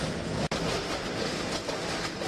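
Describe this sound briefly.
Multihead weigher and vertical bagging machine running at speed for snack chips: a dense, continuous mechanical clatter of hopper gates and falling product over a steady low hum.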